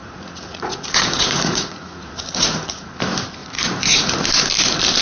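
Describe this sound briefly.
Foil Prizm trading-card hobby pack being torn open and crinkled by hand.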